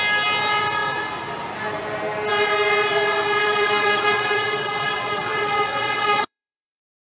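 Long, steady vehicle horn blasts, several pitches sounding together over crowd noise, with a second horn joining about two and a half seconds in; the sound cuts off suddenly near the end.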